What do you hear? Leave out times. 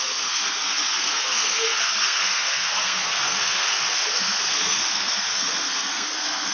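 Heavy rain pouring down, a steady, even rushing hiss.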